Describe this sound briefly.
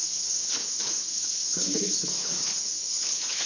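Steady high hiss of steam venting from a flameless self-heating cooker (Eco Magic Cooker), its heat pack reacting with water to boil the ramen broth. Over it come scattered crinkles and clicks of instant-ramen soup sachets being torn open and shaken into the pot.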